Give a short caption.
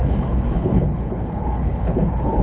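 Running noise inside a Shinkansen passenger car as it travels: a steady, dense rumble, mostly low in pitch.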